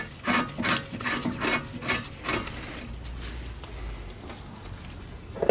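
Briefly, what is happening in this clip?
Metal clinking, rattling and scraping as the VW Tiguan's front brake pad carrier and caliper are handled and fitted over the new brake disc.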